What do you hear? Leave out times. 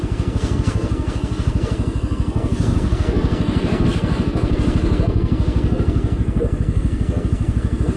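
Victory ZS125 scooter's single-cylinder four-stroke 125 cc engine idling at a standstill, a steady, even, fast putter.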